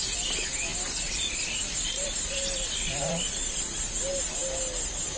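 Steady high-pitched insect chorus with scattered bird chirps. A short, low call repeats about once a second through the second half.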